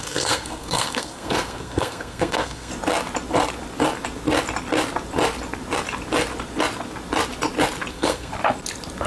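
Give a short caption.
Close-miked eating of glazed roasted chicken drumsticks: biting into the meat and chewing, heard as many short sharp clicks at an irregular pace, a few louder than the rest.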